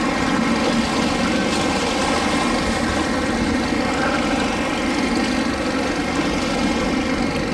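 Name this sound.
engine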